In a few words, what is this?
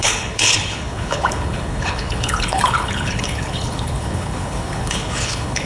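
tongs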